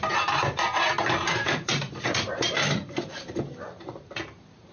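Scroll saw's side cover being fitted onto the saw body: scraping and rubbing with a quick run of sharp clicks and knocks, thinning out to a few light taps after about three seconds.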